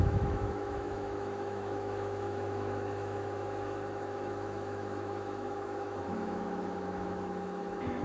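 Steady machine hum with several fixed tones, from an electric motor running in the kitchen. A wooden spoon stirs the chicken in the pot for about the first half-second, and the hum's lowest tone shifts about five and a half seconds in.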